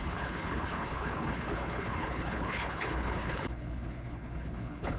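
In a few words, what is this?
room tone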